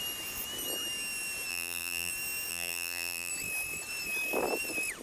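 Rotary tool running with a steady high-pitched whine while a stone cabochon on its mandrel is sanded against 220-grit silicon carbide sandpaper. The whine cuts off suddenly near the end.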